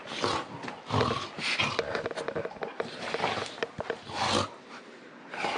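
A goldendoodle and a sheepadoodle play-fighting, with a run of short, rough growls and snarls about every half second to a second.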